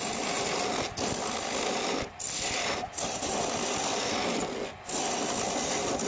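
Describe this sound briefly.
Wood lathe running steadily while a hand-held turning chisel cuts a spinning mahogany blank: a hissing scrape in long passes, broken by short pauses with only the lathe's hum.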